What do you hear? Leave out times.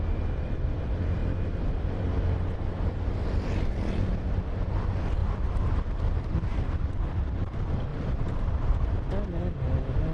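Steady low rumble of wind and road noise on a helmet-mounted microphone with a furry windscreen, over a Honda scooter's engine running at cruising speed.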